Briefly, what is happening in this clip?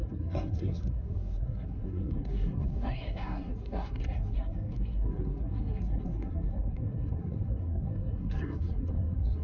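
Steady low road and engine rumble inside a moving car's cabin, with brief snatches of a voice over it.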